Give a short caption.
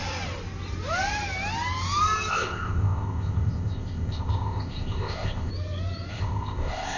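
GEPRC Mark5 5-inch FPV quadcopter's motors and propellers whining, the pitch sweeping up and down again and again as the throttle changes.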